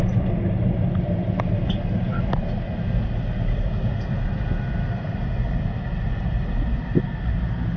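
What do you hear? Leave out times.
Underwater ambience in a deep diving pool heard through a submerged camera: a steady low rumble with faint steady tones above it and a few small sharp clicks scattered through.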